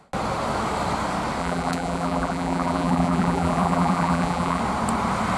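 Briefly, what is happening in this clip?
Steady motor-vehicle and traffic rumble with no single clear source.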